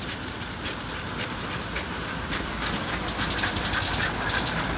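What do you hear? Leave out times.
Narrow-gauge diesel locotractor hauling two goods wagons passing close by, its wheels clicking over the rail joints.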